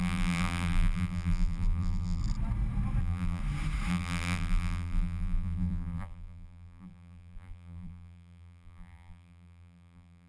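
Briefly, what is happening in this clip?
Mitsubishi Lancer Evo X's turbocharged 2.0-litre four-cylinder driven hard, revs rising and falling again and again through a tight cone course.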